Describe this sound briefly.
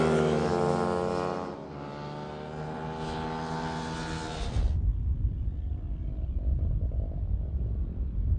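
Racing motorcycle engine running hard as the bike comes along the track.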